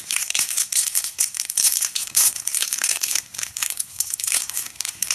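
Foil booster pack wrapper crinkling as it is torn open by hand: a dense run of sharp crackles that dies away near the end.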